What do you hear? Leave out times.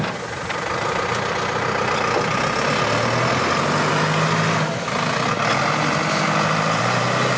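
Zetor tractor's diesel engine working hard under load, its revs rising and falling, as it tries to drag a log-laden trailer bogged in deep mud.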